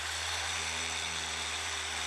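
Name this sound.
sander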